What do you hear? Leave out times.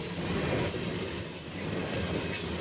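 Oil-train tank cars rolling past, their steel wheels rumbling and clattering on the rails with scattered knocks, and a high-pitched wheel squeal that comes and goes.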